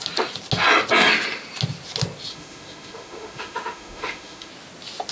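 Soft handling noises of Play-Doh being pressed into and peeled out of a plastic mould: scattered light taps, squishes and rustles.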